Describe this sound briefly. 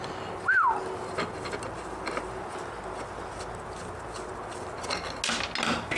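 Small metal parts and hand tools clicking and clinking on and off while a chainsaw component is worked apart by hand.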